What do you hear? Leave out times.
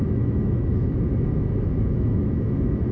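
Steady cabin noise inside a Bombardier CRJ-900 regional jet in flight: a deep rumble of airflow and the rear-mounted GE CF34 turbofans, with a constant high whine over it.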